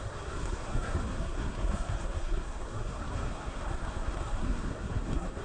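Honda NXR 160 Bros single-cylinder motorcycle being ridden through city traffic, its engine running steadily under a constant rush of wind noise on the helmet-mounted camera's microphone.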